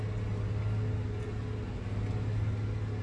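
JCB 3230 Fastrac tractor's 250 hp diesel engine running steadily, heard from inside the cab as an even low drone.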